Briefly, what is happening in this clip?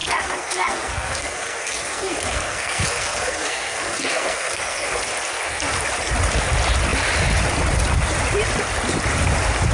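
Shallow stream running over gravel, a steady rushing hiss.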